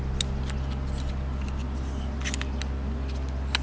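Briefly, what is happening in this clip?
Light, scattered clicks and taps of a small handcrafted wooden puzzle with a metal piece being turned and pressed in the hands, over a steady low background hum.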